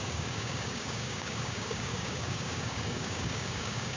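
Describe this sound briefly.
Mountain stream rushing over rock ledges in a small cascade: a steady, even rush of water with a strong low rumble.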